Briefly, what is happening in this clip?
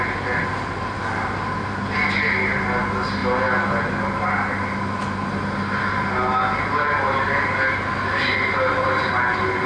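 Indistinct voices talking over a steady low hum, with a faint steady tone running under them.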